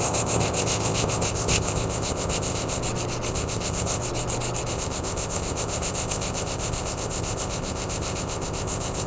Sound effects > Human sounds and actions
Someone filing it's fingernails.